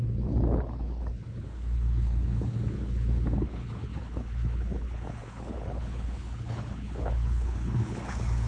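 Wind buffeting the microphone in uneven gusts aboard a moving boat, over the rush of the boat's engine and wake.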